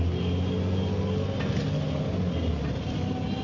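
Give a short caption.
Dennis Trident double-decker bus heard from inside while under way.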